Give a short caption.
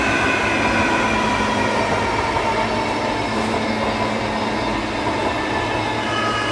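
A Lastochka electric multiple unit approaching and running past at speed.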